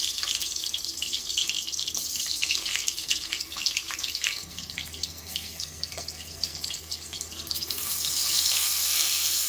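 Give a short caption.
Onions and whole spices frying in hot oil in a kadai.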